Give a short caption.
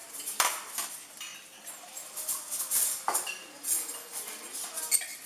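Metal cutlery clinking and scraping on ceramic plates as people eat, with several sharp clinks scattered through.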